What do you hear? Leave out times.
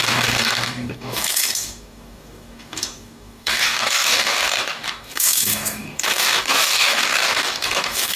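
Small white decorative pebbles clattering and clinking against each other and the glass of a terrarium bowl as they are handled and pushed into place. It comes in several bursts.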